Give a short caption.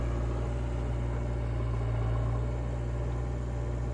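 Diesel engines of a JCB 3DX backhoe loader and a Sonalika tractor idling steadily.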